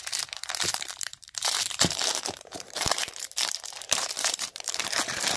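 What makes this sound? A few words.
plastic wrapper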